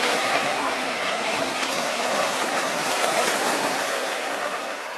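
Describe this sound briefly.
Ocean surf breaking and washing up a sandy beach in a steady, continuous rush.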